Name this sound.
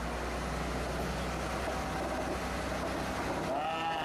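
excavator engine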